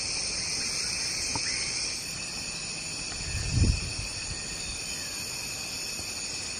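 Rainforest insect chorus: a steady, high-pitched continuous buzzing and trilling. A brief low thump sounds about three and a half seconds in.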